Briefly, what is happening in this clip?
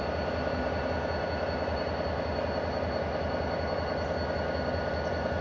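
Freight wagons rolling past on the rails with a steady wheel squeal and clatter.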